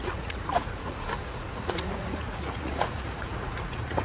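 Steady low wind rumble on the microphone, with scattered small clicks and rustles from hands eating rice and curry off banana leaves. A faint voice is heard briefly about two seconds in.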